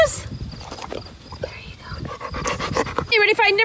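A dog panting softly and irregularly close by. Near the end a high voice breaks in.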